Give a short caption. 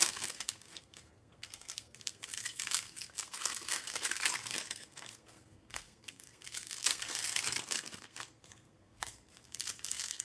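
Foil trading-card pack wrappers being torn open and crinkled by hand.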